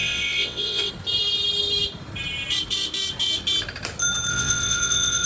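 Vehicle horn honking in several long, loud blasts, with a rapid run of short stuttering toots about two and a half seconds in.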